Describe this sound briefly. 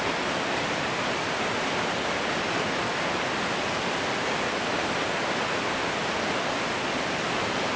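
River rapids rushing over rocks.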